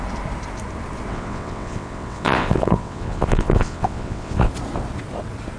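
Handling noise from gloved hands working thin electrical wires and heat-shrink tubing: a short rustle about two seconds in, then a cluster of small clicks and taps over the next two seconds.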